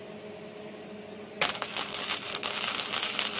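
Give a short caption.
Flux-core wire-feed welding arc from a Hobart Handler 120 MIG welder, crackling steadily.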